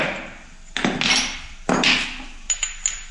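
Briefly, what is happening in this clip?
Hammer striking to drive a new grease seal into a front wheel hub with metallic taps.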